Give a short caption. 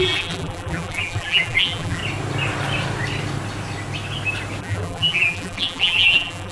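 Red-whiskered bulbuls calling in short bursts of chirping notes, scattered through with gaps between them, over a steady low hum.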